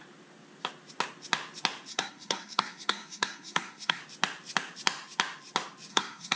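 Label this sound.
mallet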